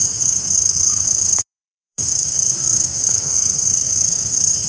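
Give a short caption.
Crickets chirping in a steady chorus.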